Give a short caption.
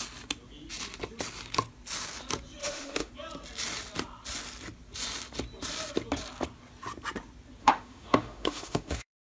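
Slime pressed and squished by fingers, with dense crackling and popping clicks.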